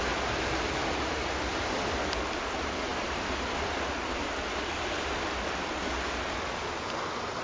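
Sea water washing against a rocky shore: a steady, even hiss with no breaks.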